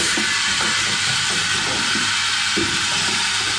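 Automated O-ring assembly machine running: a steady hiss of air with quick, irregular clicks and knocks from its pneumatic and mechanical moving parts, and a short rush of air hiss right at the start.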